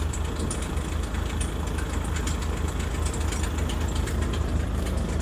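An engine idling steadily, a low even throb with light scattered ticks above it.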